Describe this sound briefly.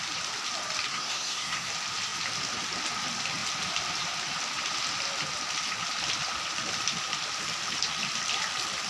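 Steady heavy rain falling on a muddy yard, with many individual drops pattering and water dripping from the edge of a roof.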